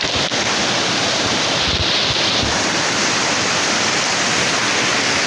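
Steady rush of flowing water from a river swollen by flooding, an even hiss without a beat. A few faint clicks come near the start, and a short low rumble about two seconds in.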